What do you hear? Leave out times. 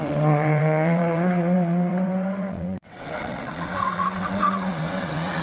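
Rally cars racing past one after another, engines revving and climbing in pitch as they accelerate.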